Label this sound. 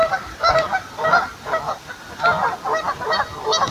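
goose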